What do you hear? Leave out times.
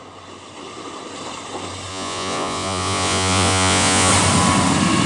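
Twin 270 hp Nanni diesel engines of a 9.5 m motor tender running at planing speed, a steady low drone, with water rushing and spraying off the hull.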